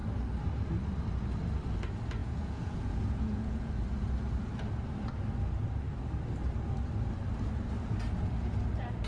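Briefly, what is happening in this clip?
Steady low drone of a food truck kitchen's running equipment.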